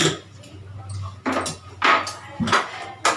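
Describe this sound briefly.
Kitchenware being handled on the counter: a series of sharp clinks and knocks, about seven in all.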